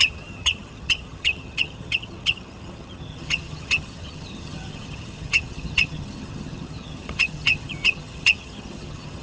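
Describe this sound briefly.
Common redshank giving its alarm call: short, sharp, high notes repeated in runs of two to six, with pauses between the runs. It is the alarm a parent redshank gives to warn its chicks.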